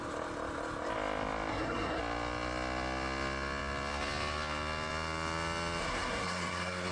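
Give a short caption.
Small engine of a motorized bicycle under way, running with a blown exhaust gasket.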